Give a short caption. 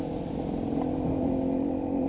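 Dirt bike engine running at a steady pull while riding.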